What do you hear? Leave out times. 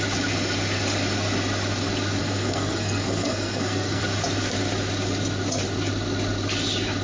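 Steady low hum of a running kitchen appliance, with a few light clinks and scrapes of a spoon against a metal mesh strainer.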